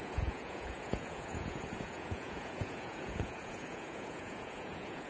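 Outdoor mountain-meadow ambience: wind on the microphone, gusting low at the start and end, over a steady, rapidly pulsing high buzz.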